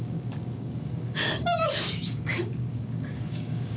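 A woman crying: three sharp, gasping breaths in the middle with a short whimper among them, over a steady low hum on the recording.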